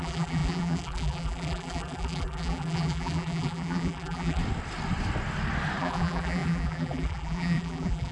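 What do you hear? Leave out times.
Wind buffeting the microphone: a loud, steady low rumble that does not let up.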